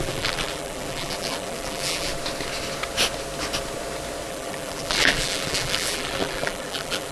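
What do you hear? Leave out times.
Close-miked handling sounds: light scratching and rustling with a few sharp clicks and taps.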